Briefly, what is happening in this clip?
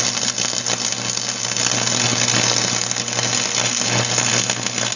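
Stick-welding arc from a 3/32-inch E6011 electrode at about 60 amps on an old Miller Thunderbolt welder.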